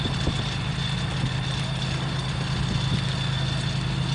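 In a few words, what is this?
engine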